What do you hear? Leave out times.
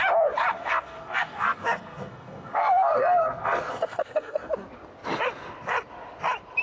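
Dogs play-barking in quick repeated barks.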